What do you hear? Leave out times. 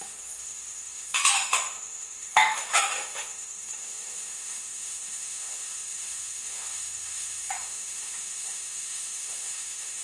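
Kitchen utensils clattering against a frying pan of poha.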